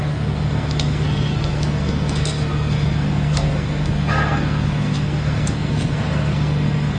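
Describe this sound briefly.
Scattered light clicks and a short scrape as a screwdriver and wires are worked at the terminal screws of a rotary changeover switch, over a steady low hum.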